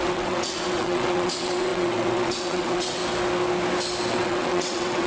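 Stationary Amtrak AEM-7AC electric locomotive running its onboard equipment: a steady, loud hum with a short hiss repeating about once a second.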